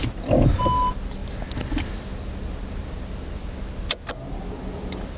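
A VW Passat B6's parking-sensor system gives a single short, steady beep about half a second in, as reverse is engaged and the screen switches to the rear camera view. Before it there is a rustle and a low thump, and about three and a half seconds in there are two sharp clicks, over a steady low cabin hum.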